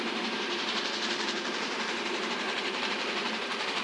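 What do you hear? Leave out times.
Steam locomotive hauling a passenger train, its running and exhaust noise steady.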